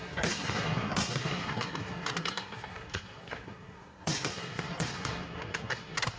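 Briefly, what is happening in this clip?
Pirotecnia Martí's aerial fireworks display.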